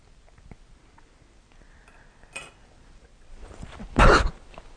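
A few faint clinks of a fork and the metal can lid against the opened tin, then about four seconds in one loud, short gagging cough: a retch at the foul smell of the canned snails.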